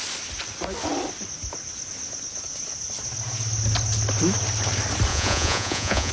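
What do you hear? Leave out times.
Crickets chirring steadily in one high, unbroken band.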